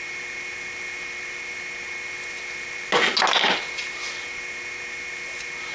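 A short metallic clatter a little over two and a half seconds in, lasting under a second, as small metal hand tools knock on the workbench. It sits over a steady faint electrical hum.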